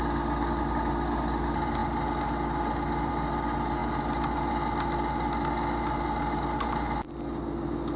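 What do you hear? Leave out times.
Scattered keystrokes on a Royal Kludge RK71 mechanical keyboard with linear red switches.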